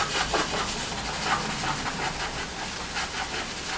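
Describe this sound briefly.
Pastel pencil scratching over textured pastel paper in quick short strokes, dabbing in tree foliage.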